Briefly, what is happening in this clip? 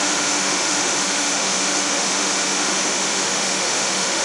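Toyota AE101 five-valve-per-cylinder 4A-G four-cylinder on 50 mm Weber carburettors, idling.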